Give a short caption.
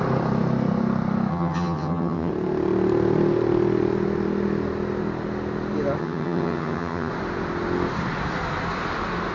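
Motor traffic on the road beside the drain.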